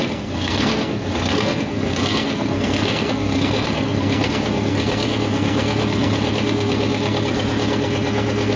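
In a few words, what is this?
diesel engine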